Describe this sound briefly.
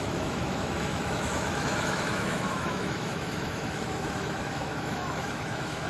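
Diesel train heard from on board: a steady engine hum that slowly grows quieter.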